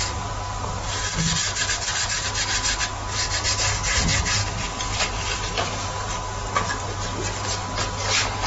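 Fingertips pressing and rubbing gilding flakes (thin metal leaf) onto glued card: a faint, scratchy rustle of crinkling foil flakes and paper.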